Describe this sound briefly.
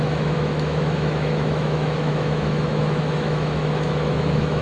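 Steady mechanical hum with a low, even tone, like a running fan or appliance.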